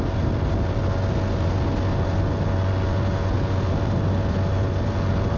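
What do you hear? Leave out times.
Bass boat's outboard motor running steadily at speed, a constant low drone under an even rush of noise.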